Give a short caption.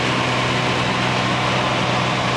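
Cessna U206G's six-cylinder piston engine and propeller running steadily in flight, heard inside the cabin as an even, unchanging hum with a hiss of airflow over it.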